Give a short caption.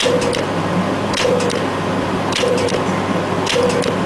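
INTRAcel fractional radiofrequency microneedling handpiece firing shot after shot.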